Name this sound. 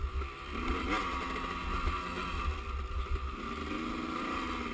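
motorcycle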